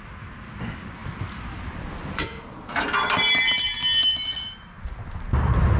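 A sharp metal knock about two seconds in, then a steel breaker bar clanging and ringing with several high tones for nearly two seconds while working a corroded axle bolt. A low rumble comes in near the end.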